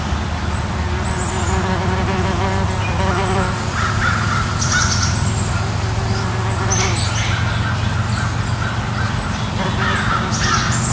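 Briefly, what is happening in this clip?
Crows cawing again and again, with higher bird chirps here and there and a steady low rumble beneath.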